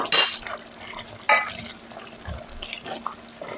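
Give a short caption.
Wooden spoon stirring a thick chicken masala gravy in a steel pan.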